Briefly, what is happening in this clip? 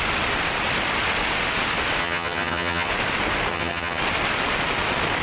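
A large band sawmill running with a steady machine whine while the log carriage feeds a dry teak log toward the blade.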